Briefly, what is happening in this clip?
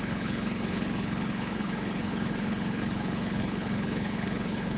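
Riding lawn mower engine running steadily, a loud, even drone with no changes in speed.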